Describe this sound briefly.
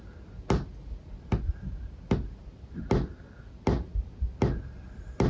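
Fingertips clicking on a wooden tabletop in a finger-independence exercise.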